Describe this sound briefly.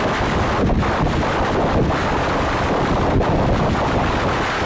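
Heavy wind noise on the microphone of a camera on a motorcycle at high speed.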